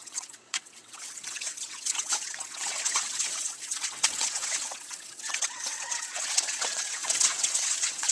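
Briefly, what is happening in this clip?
An American Staffordshire Terrier pawing and splashing at shallow water in a plastic wading pool.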